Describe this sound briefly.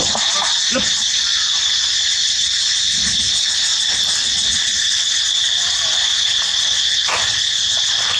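Steady, high-pitched insect chorus droning without a break.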